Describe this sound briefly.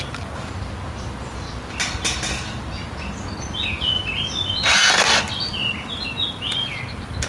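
Cordless drill-driver running self-drilling wafer-head screws through welded wire mesh into a metal fence post.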